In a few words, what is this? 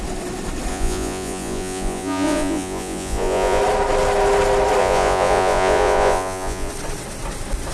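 train whistle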